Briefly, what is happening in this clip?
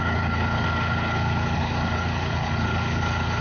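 Mini excavator's small engine running steadily while the machine tracks and turns, with a steady high whine above the engine note.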